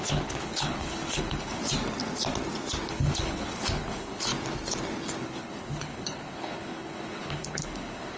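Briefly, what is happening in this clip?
A spatula cutting and pressing crumbly yakgwa dough in a glass bowl.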